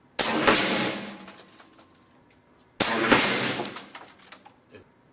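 Two shots from a Benjamin Bulldog .457 big-bore PCP air rifle firing slugs, about two and a half seconds apart. Each is a sharp report with a second crack a fraction of a second later, then rings out for about a second.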